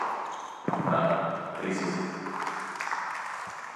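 Tennis ball struck by racquets during a rally in an indoor arena: two sharp hits about a second apart, each ringing on in the hall, followed by a voice.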